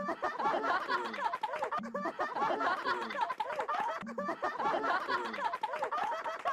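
A group of young men laughing loudly together, several voices overlapping, with some shouted exclamations among the laughs.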